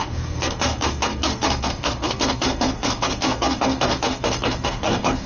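Rapid, even clicking or tapping, about six a second, as hands press strips of wool roving down onto a paper backing; it stops shortly before the end.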